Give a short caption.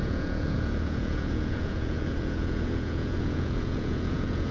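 Yamaha R15 V3's single-cylinder engine running steadily at high speed in a high gear, with heavy wind noise rushing over the microphone.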